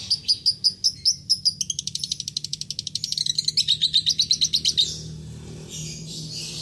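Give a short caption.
Fischer's lovebird giving long runs of very rapid, high-pitched chattering calls: the long 'ngekek' trill.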